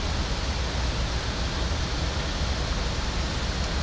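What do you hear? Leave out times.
Steady rushing cabin noise on the flight deck of a Boeing 737 MAX 8 in the climb: air streaming around the cockpit and its ventilation, an even hiss with no pitch.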